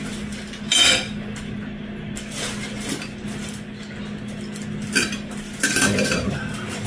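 Metal kitchen tongs clinking against a plate and cutting board while food is served, with one sharp clack about a second in, the loudest, and smaller clinks near five and six seconds. A steady low hum runs underneath.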